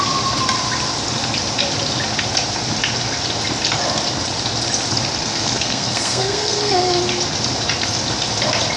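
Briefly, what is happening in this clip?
Pork meat patties frying in oil in a pan: a steady sizzle with frequent small crackles and pops.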